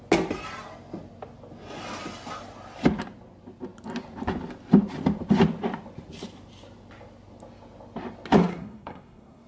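Power XL air fryer basket being handled and pushed back into the fryer: a run of irregular knocks and clatters with a brief scrape about one and a half seconds in, the loudest knock near the end as the drawer goes home.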